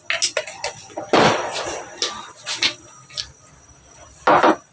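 Spice shaker shaken and tapped over a pot: a run of sharp clicks and rattles, with two louder knocks, one about one and a half seconds in and one near the end.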